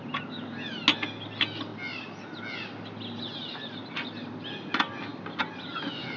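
Lug wrench and lug nuts on a car's spare wheel being snugged down: a handful of sharp metallic clicks at uneven intervals. Small birds chirp in the background.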